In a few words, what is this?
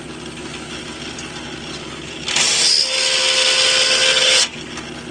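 drill press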